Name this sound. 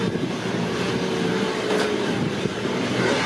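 motorcycle engine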